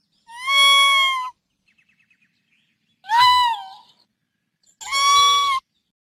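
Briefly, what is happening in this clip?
Young raccoon calling.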